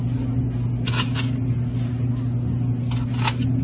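A steady low electrical hum, with several short dry rustles breaking in over it.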